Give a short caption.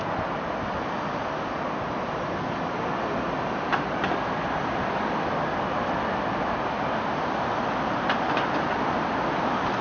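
Steady outdoor city traffic noise, with a few faint short clicks.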